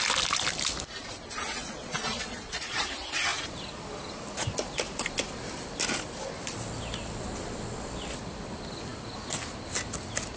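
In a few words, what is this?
bricklaying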